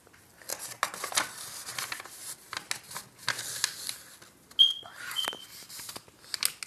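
A sheet of A4 paper rustling and crinkling as it is folded and pressed flat by hand, in a run of short crackles. A little past the middle come two brief high beeps about half a second apart, the first the loudest sound.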